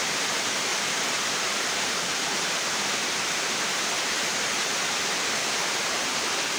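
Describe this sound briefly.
Rain falling steadily: a constant, even hiss that does not let up.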